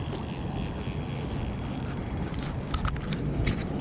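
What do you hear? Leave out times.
Steady low rumble of wind on a body-worn camera microphone.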